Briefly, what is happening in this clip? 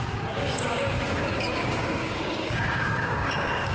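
Indoor volleyball game in an echoing hall: players' voices talking and calling.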